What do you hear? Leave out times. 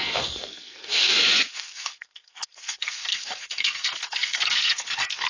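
Dry leaves and twigs rustling and crackling as they are swept by hand off a bulldozer's steel deck. Soft swishes come first.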